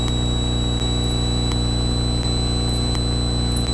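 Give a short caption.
Steady electrical hum and hiss of a Cessna 172 Skyhawk's cockpit intercom and radio audio in flight, with a thin high whine and faint clicks here and there.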